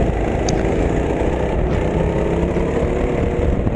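Go-kart engine running steadily as the kart laps, heard from the driver's helmet, with a heavy low rumble underneath.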